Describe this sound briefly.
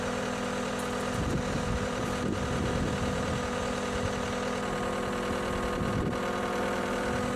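John Deere 333G compact track loader's diesel engine idling steadily.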